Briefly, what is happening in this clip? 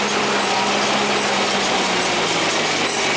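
John Deere 3020 tractor engine running under load while pulling a John Deere 336 small square baler.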